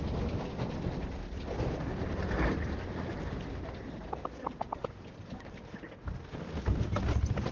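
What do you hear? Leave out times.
Footsteps on a hard terminal floor while walking.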